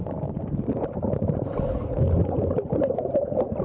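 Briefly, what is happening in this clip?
Underwater noise picked up through a camera housing as a diver works along a boat hull: a continuous rumbling, gurgling wash of bubbles and movement against the hull.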